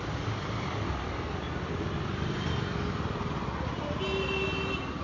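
Steady street traffic noise, with vehicle engines running, and a short vehicle horn toot about three and a half seconds in.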